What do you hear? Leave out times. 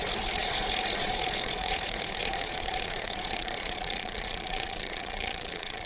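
Bicycle freewheel hub ticking as a spinning wheel coasts down.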